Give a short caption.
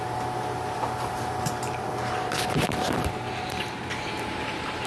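A dog eating from a food bowl: scattered wet crunches and clicks.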